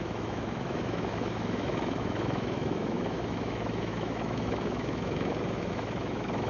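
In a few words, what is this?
helicopter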